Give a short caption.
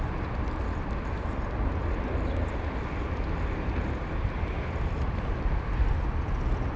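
Steady wind rumble on the microphone and water around a kayak, with a few light clicks and knocks as paddle and fishing rod and reel are handled.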